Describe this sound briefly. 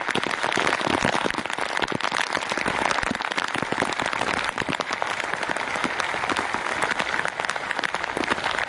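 Steady rain falling on a small outrigger fishing boat and the sea around it: a loud, even, crackling hiss that never lets up.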